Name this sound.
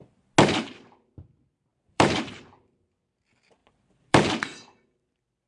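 gunshot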